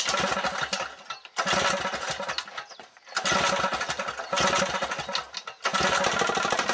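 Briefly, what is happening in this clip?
Fichtel & Sachs Stamo 202 single-cylinder two-stroke stationary engine running.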